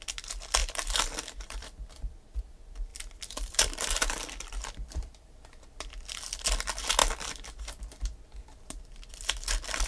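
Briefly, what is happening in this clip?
Foil wrappers of 2008 SP Authentic baseball card packs being torn open and crinkled by hand, pack after pack.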